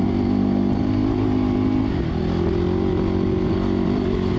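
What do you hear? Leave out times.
ATV engine running under way, its pitch rising and falling as the throttle is worked.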